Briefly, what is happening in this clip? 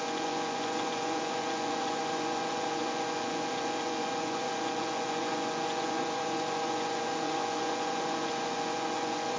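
Small helicopter in steady level flight, heard through the headset intercom as a steady hum made of several fixed tones over a faint hiss.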